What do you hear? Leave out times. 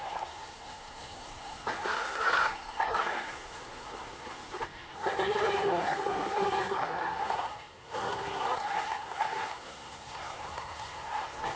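Water spraying from a garden hose spray wand onto a muddy RC truck and the grass.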